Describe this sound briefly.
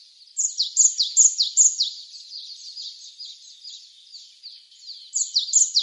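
Japanese tit (박새) singing.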